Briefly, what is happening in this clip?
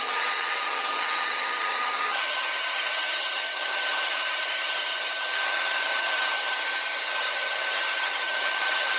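Spindle sander running with a steady high whine, its pitch stepping up or down a few times, over the hiss of wood being sanded against the spinning drum.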